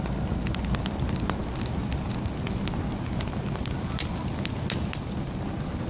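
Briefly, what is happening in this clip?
Wood fire burning in a fireplace: a steady low rush of flame under irregular sharp crackles and pops from the burning logs, with a few louder snaps scattered through.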